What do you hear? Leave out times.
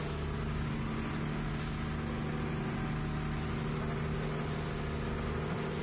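Engine of a wooden outrigger passenger boat running steadily under way, a loud, constant drone with the rush of water and wind.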